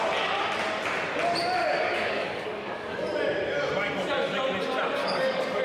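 Overlapping voices of players and spectators echoing in a school gymnasium, with three short high sneaker squeaks on the hardwood floor.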